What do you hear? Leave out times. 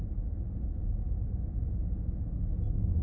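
Steady low rumble of tyre and engine noise inside a car's cabin while it drives along a highway.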